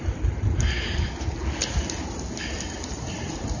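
Wind rumbling on the microphone of a camera carried on a moving bicycle, with a couple of faint clicks about one and a half seconds in.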